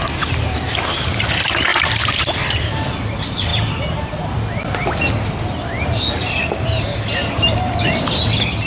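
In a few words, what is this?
water splash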